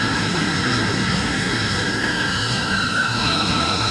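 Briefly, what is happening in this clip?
B-2 Spirit bombers' turbofan jet engines whining steadily at taxi power.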